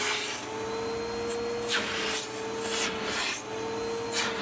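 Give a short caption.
Riccar bagged upright vacuum cleaner running on carpet: a steady motor whine under a rushing hiss of air, with several short surges of louder rushing noise.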